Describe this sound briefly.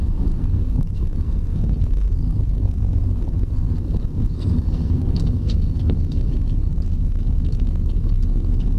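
Steady low rumble of a moving car heard from inside the cabin: engine and tyre road noise.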